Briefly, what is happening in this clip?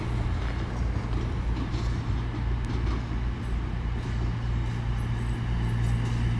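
CrossCountry Class 220 Voyager diesel train running in slowly.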